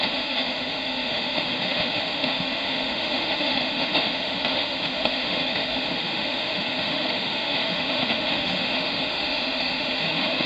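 Steady hiss of 20 m band noise from a Kenwood TS-590SG HF transceiver, tuned to an empty upper-sideband voice frequency with AGC off and played through an extension loudspeaker. Faint crackles come and go in the hiss.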